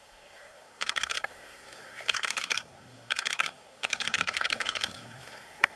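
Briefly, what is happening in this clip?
Camera shutters firing in continuous burst mode.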